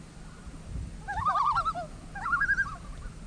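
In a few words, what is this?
bird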